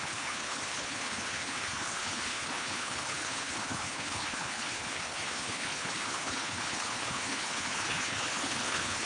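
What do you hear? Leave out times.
Small forest creek tumbling over rocks in a little cascade.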